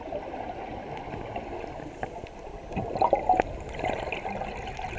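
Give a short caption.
Muffled underwater water noise picked up by a GoPro in its housing during a freedive.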